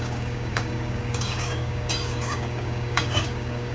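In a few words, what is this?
spatula stirring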